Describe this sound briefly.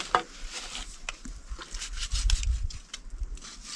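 A small hatchet chopping sheep carcass on a cloth over the ground.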